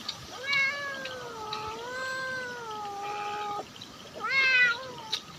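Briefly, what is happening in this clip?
A pet animal crying in long, wavering, whining calls.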